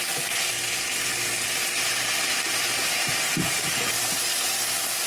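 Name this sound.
knife, frying pan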